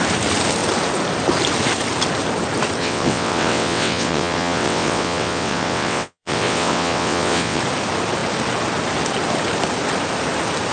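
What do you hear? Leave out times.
Steady rush of flowing floodwater, with a few light splashes now and then from wading in the shallows.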